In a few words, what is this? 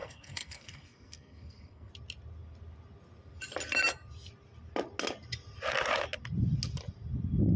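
metal tools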